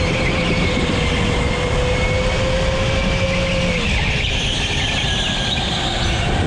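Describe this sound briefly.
Go-kart running at speed, its motor's whine rising and falling in pitch several times as it accelerates and slows through corners, over a steady rumble of tyre and running noise.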